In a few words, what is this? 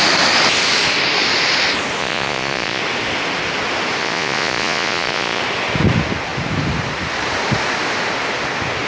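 stream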